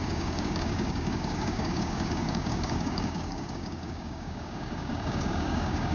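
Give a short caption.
John Deere 5310 tractor's three-cylinder diesel engine running steadily under load, driving a tractor-driven Standard TSC 513 combine harvester as it cuts and threshes paddy: a loud, continuous mechanical din.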